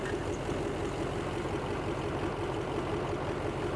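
Duramax 6.6-litre turbo-diesel V8 idling steadily.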